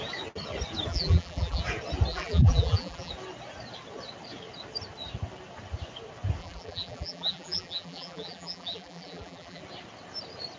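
Small birds chirping repeatedly. About one to three seconds in come low rumbling thumps, the loudest a single sharp one near the three-second mark.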